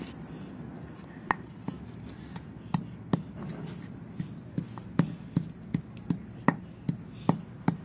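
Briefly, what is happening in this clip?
Wooden pestle pounding chopped green garlic in a stone mortar.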